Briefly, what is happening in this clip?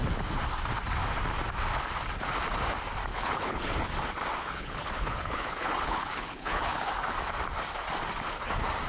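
Skis scraping and hissing over chopped snow on a downhill run, with wind buffeting the microphone.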